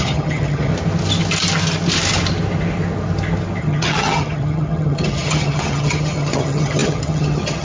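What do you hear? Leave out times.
Stainless-steel pots and a bowl being handled on a stovetop: scattered clinks and knocks.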